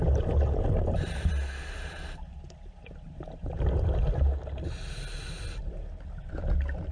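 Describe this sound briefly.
Diver breathing through a regulator underwater, about eight breaths: a short hiss on each inhale alternating with a low bubbling rumble of exhaled air.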